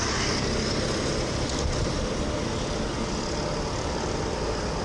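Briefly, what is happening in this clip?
Wind rumble on the camera microphone and road noise while cycling along a city road, with light traffic.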